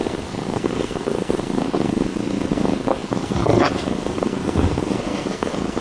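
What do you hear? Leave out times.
Tabby cat purring softly and steadily, close to the microphone.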